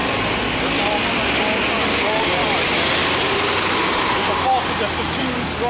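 City bus engine running in street traffic, a steady low hum throughout, with faint voices behind it.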